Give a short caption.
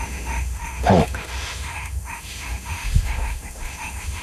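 Frogs calling in a steady chorus of quick, repeating croaks.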